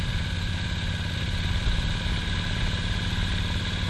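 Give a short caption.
Cruiser motorcycle running steadily at road speed: a low, even engine rumble with a faint steady whine above it.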